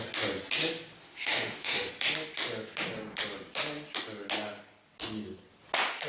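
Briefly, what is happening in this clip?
Metal taps of tap shoes striking a hard floor: a few scattered taps, a short lull.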